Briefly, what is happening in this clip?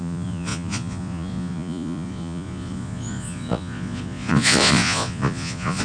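A basketball bouncing on a concrete driveway.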